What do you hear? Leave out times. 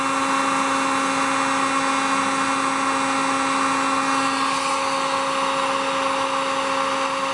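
Heat gun running steadily, a hum with a rush of air, as it blows hot air onto a solder-seal heat-shrink sleeve to shrink it and melt the solder into a wire splice.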